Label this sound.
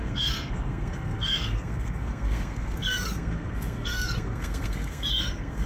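bird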